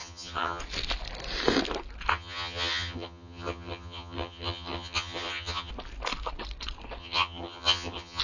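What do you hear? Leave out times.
Close-miked biting and chewing of a soft-bun burger filled with cabbage and creamy sauce: irregular crunches and crackles of food being eaten.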